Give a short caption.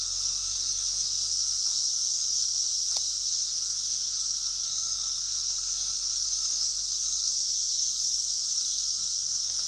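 Steady high-pitched drone of a summer insect chorus.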